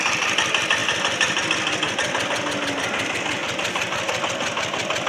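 An engine running steadily at idle with a fast, even beat, with faint crowd voices behind it.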